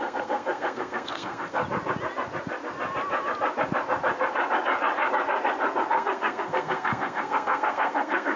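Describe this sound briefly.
Steam locomotive 3642, a NSW 36 class 4-6-0, heard from a distance giving a fast, even run of exhaust beats as it hauls its train, the sound swelling and easing.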